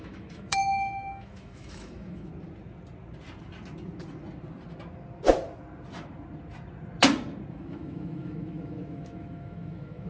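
A click and a short beep near the start, then two sharp knocks a couple of seconds apart over a steady low background: steel parts of a new charcoal grill knocking together as it is assembled.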